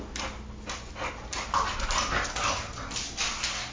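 A boxer dog panting, short noisy breaths coming a few times a second.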